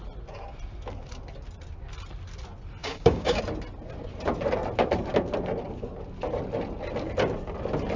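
Tangled scrap wire and thin metal strips clicking, rattling and clanking as they are dragged and shoved into a pickup truck bed, with one loud clank about three seconds in and busier clatter after it.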